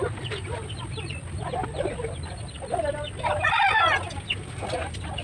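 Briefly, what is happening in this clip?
Chickens calling nearby, with a rooster crowing: five loud calls spread through.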